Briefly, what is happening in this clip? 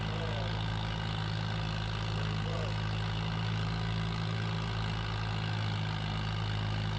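Tractor engine running steadily under load at a low, even speed.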